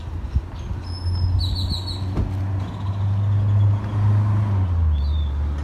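A motor vehicle engine running nearby as a low, steady hum that grows louder through the middle and drops in pitch near the end. A short burst of high bird chirps comes about one and a half seconds in.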